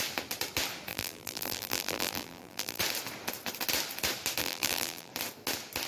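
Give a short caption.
Firecrackers going off on the ground, a rapid, continuous run of sharp pops and crackles.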